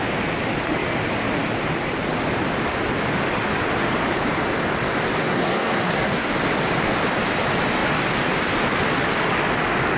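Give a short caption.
A river in flood rushing steadily over rocks.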